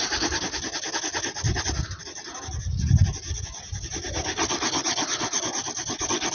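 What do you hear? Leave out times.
Coloured pencil rubbing on paper in fast back-and-forth shading strokes.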